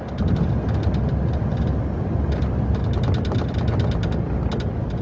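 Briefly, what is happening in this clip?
Truck driving along a dirt mine road, heard from a camera mounted outside on its hood: steady engine and tyre noise.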